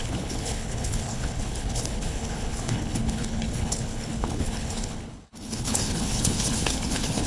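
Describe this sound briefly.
Bacon sizzling and popping on a hot flat-top griddle, a dense steady crackle of spitting fat.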